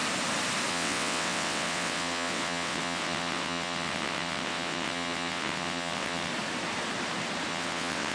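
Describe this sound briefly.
Water pouring over a dam's concrete spillway: a loud, steady rush heard from right at the crest.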